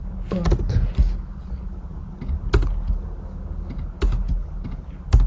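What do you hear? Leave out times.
Sparse typing on a computer keyboard: a handful of separate keystrokes, irregularly spaced, over a faint low room hum.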